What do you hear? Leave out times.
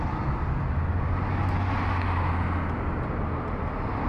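Road traffic noise: a steady rush of passing vehicles.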